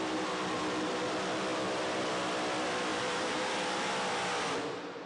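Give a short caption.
Mini unlimited pulling tractor's supercharged engine at full throttle dragging the sled.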